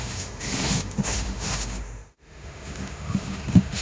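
Hand-work on a charcoal briquette mix being packed into a square metal mold on a wooden block: scraping and rustling with a few sharp knocks, the loudest near the end. The sound cuts out briefly about halfway.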